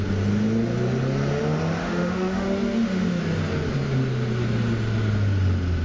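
Cushman kei mini truck engine revving up through a higher gear after second and third, as the speedometer climbs to about 140 km/h. The pitch rises to a peak about two seconds in, then falls back and holds steady, with a faint steady high whine beneath it.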